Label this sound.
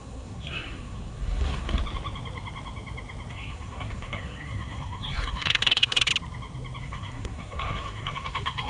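bird wings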